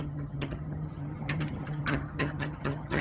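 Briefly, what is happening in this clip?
Backyard hens pecking and scratching, a steady patter of quick taps and clicks, with a few soft clucks over a low steady hum.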